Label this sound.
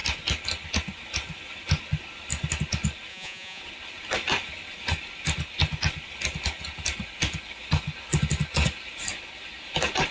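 keyboard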